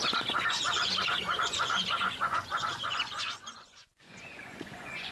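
Small insect-eating birds calling in quick, repeated chirps, fading out about three and a half seconds in; after a moment of silence, faint chirps return.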